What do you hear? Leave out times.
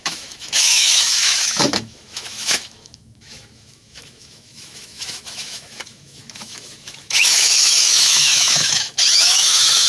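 Electric screwdriver backing self-tapping screws out of a chainsaw's plastic handle housing.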